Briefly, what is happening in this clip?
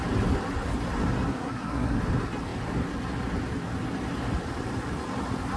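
Steady low rumble of engines and road traffic.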